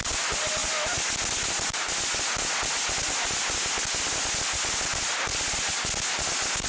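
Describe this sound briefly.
A long string of about a thousand firecrackers going off, a rapid, unbroken crackle of small bangs packed too close together to count.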